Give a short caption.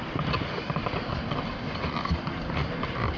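Bicycle riding over brick pavers.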